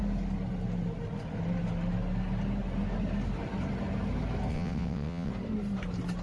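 SAME Laser 150 tractor's diesel engine running steadily, heard from inside the cab. Its pitch wavers up a little around the middle, then settles back.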